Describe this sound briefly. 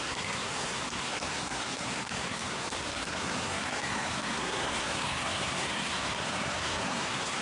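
Light rain falling on wet asphalt and a puddle.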